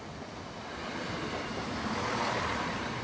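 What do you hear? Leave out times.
East Midlands Railway Class 170 Turbostar diesel multiple unit approaching and passing close by, its underfloor diesel engine running and its wheels rolling over the rails.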